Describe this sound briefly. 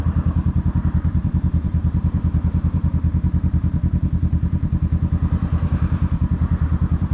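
Honda Rebel 500 parallel-twin engine running steadily through a TBR Comp-S aftermarket exhaust, holding one unchanging low idle-like engine speed throughout, with an even, pulsing exhaust note.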